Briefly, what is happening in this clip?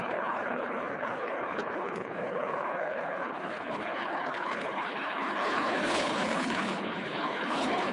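An aircraft flying over.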